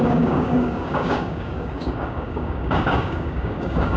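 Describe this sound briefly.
Electric commuter train running along the line.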